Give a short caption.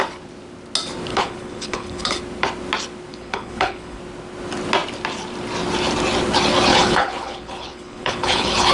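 Metal spoon stirring watery peanut sauce in a white ceramic bowl: a wet scraping swirl with frequent irregular sharp clinks as the spoon knocks against the bowl.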